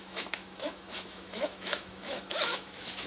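Backpack zipper being pulled open in a run of short, uneven rasps, with rustling from handling the bag.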